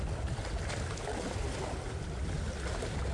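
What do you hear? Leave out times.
Wind rumbling on the microphone over small sea waves washing against shore rocks, with a few faint scattered ticks.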